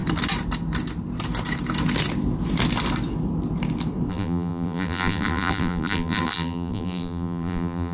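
Keys jangling on their ring and scattered small clicks as a key is worked in the lock cylinder of a baseball-bat-style steering wheel lock and the bat is handled. A sharper click comes near the end, with a brief faint ring after it.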